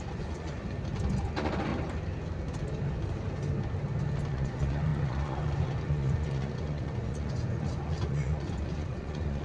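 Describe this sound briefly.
Bus engine and road noise heard from inside the cabin of a moving bus: a steady low rumble, with a few short sharp knocks scattered through it.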